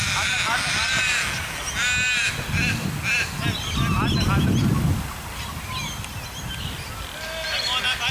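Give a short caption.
Birds calling repeatedly in short, rising-and-falling calls, with wind rumbling on the microphone in gusts.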